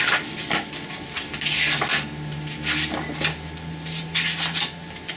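Pages of a comic book being turned and handled, the paper rustling in several short swishes, the sharpest a little over one and a half seconds in.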